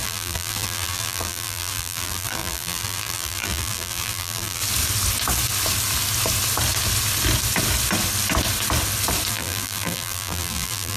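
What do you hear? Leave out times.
Diced onions frying in olive oil in a stainless steel pan: a steady sizzle full of small sharp crackles, while a wooden spoon stirs them around the pan.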